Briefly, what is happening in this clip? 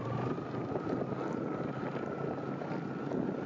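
Steady rushing of wind on the microphone.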